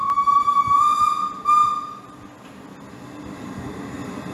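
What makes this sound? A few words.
train whistle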